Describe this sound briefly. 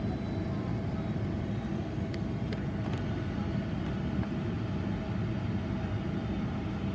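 Steady engine and airflow roar inside the passenger cabin of a Boeing 757-200 descending to land.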